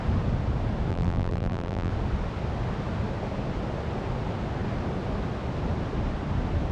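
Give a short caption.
Steady rush of river water pouring over a low concrete dam and churning in the whitewater below, a deep, even roar with no break.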